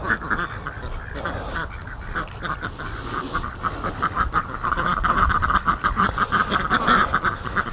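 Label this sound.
duck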